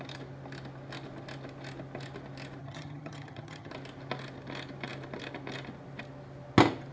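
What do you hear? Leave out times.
Hand tools working the nuts and bolts off a radio mounting bracket: a run of sharp metallic clicks and knocks.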